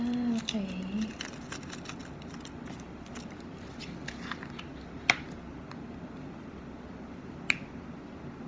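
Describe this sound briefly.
Scattered sharp clicks and taps of a plastic cream jar and its screw lid being handled and turned.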